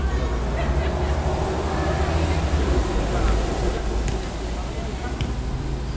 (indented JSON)
{
  "title": "Cl., Medellín, Antioquia, Colombia - Cancha Belén Los Alpes",
  "date": "2021-11-09 16:47:00",
  "description": "Cancha de Baloncesto día nublado.\nSonido tónico: Personas hablando, balones rebotando.\nSeñal sonora: Buses pasando.\nSe grabó con el micrófono de un celular.\nTatiana Flórez Ríos- Tatiana Martinez Ospino - Vanessa Zapata Zapata",
  "latitude": "6.23",
  "longitude": "-75.61",
  "altitude": "1561",
  "timezone": "America/Bogota"
}